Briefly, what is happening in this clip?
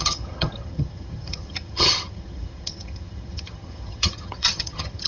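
Irregular small clicks and taps of hands working on a monitor's power-supply circuit board in its metal chassis.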